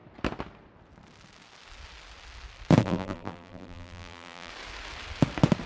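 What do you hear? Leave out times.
Aerial fireworks display.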